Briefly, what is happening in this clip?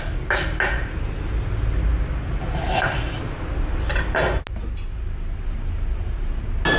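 Knife slicing ginger on a wooden cutting board.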